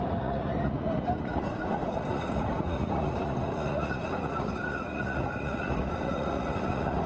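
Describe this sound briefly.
Trams running on street track: a steady rumble of steel wheels on rail.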